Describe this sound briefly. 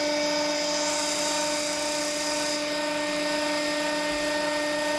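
Tubular centrifuge running at steady speed: a constant high-pitched whine over a motor hum, with no change in pitch.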